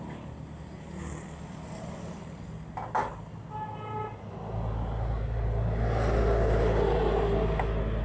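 Road traffic: a short horn toot about three and a half seconds in, then a vehicle passing close by, its low rumble building to a peak and easing off again. A single sharp click comes just before the toot.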